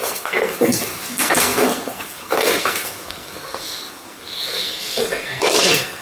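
Hollow plastic knocks and clatters as a toy terrier puppy noses and pushes a plastic container with a blue lid across a wooden floor. The loudest knock, near the end, is the container tipping over onto the floor.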